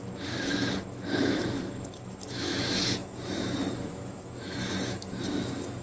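Close, audible breathing, in and out about every two seconds (three breaths), over a steady low hum.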